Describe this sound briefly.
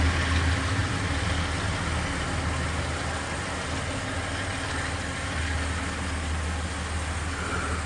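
Freight train rolling past close by, a continuous deep rumble of rail cars and diesel power that holds steady.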